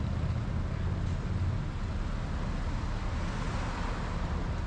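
A moving vehicle: a steady low rumble of engine and road noise.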